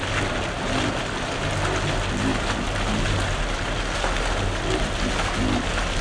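Heavy rain falling steadily onto dense leaves and wet paving.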